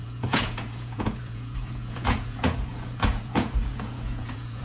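Sewer inspection camera's push cable being fed by hand down the drain, the cable and reel clattering in irregular knocks over a steady low hum.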